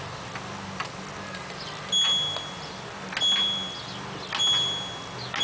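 LG F1222TD washing machine control panel beeping as its option buttons are pressed: four short high beeps about a second apart, each starting with a button click.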